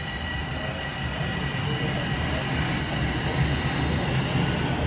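Bombardier Toronto Rocket subway train running past the platform: a low rumble of wheels on rail that grows louder, with a steady whine from its electric traction equipment.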